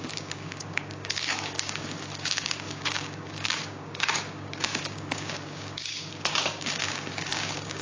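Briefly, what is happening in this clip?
Plastic packaging being crinkled and torn open by hand, with a utility knife slicing through the plastic wrap and tape on a cardboard box.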